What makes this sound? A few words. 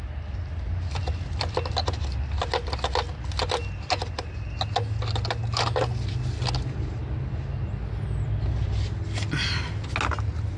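engine part handling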